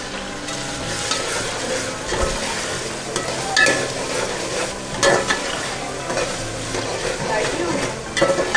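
A metal slotted spoon stirring a tomato-and-onion masala sizzling in a large aluminium pot, the spoon clinking sharply against the pot several times.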